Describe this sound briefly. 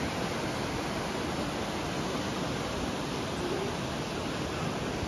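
Radovna river rushing over boulders in whitewater rapids.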